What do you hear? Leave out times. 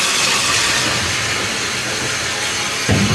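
Small Orenstein & Koppel 0-4-0 steam locomotive running slowly in, with a steady steam hiss and wheel noise that grow louder as it nears.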